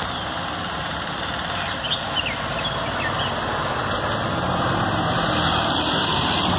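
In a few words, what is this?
outdoor ambience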